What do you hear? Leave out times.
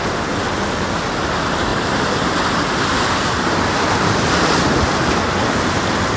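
Wind rushing over the microphone above a steady wash of waves and open water, with a couple of brief louder gusts.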